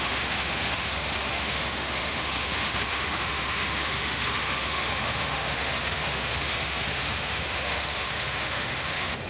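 460 hp Euro 2 diesel engine of a 2000 Scania truck idling steadily, heard close to the engine. About a second before the end the sound turns duller and loses its high end.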